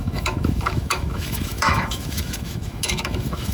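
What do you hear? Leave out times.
Wrench working on the bolts of a small gas engine: irregular metal clicks, clinks and scrapes as the tool is fitted and turned, over a low rumble.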